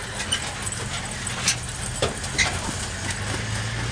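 Open-sided safari 4x4's engine running with a steady low drone, with scattered clicks and knocks from the vehicle, the loudest about one and a half to two and a half seconds in.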